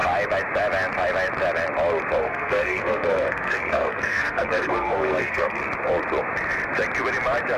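A man's voice received over a single-sideband amateur-radio link relayed by the FO-29 satellite: narrow and muffled, with steady hiss, the words hard to make out.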